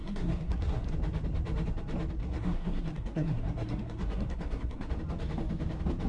Steamers Descent from Torpantau, Merthyr Tydfil, Wales, UK - Steam Train
A narrow guage steam train makes the easy descent from the highest point on this railway in the Brecon Beacons National Park. The recorder and two mics are on the floor of the guard's van and the shotgun pointing along the length of the short train through an open doorway. There are glimpses of the Welsh accent and sounds of the train.
MixPre 3 with 2 x Rode NT5s + Rode NTG3. I always use omni capsules on the NT5s.